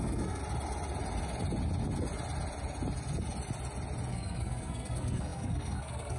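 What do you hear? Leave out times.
John Deere 1170 combine harvester running while cutting wheat: a steady engine and threshing drone, with gusts of wind buffeting the microphone.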